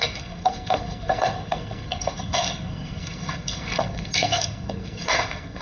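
A steel spoon scoops sprouted moong and moth beans out of a bowl and tips them into a stainless-steel mixer-grinder jar: a run of irregular metallic clinks and clatters as the spoon knocks the bowl and the beans drop into the steel jar.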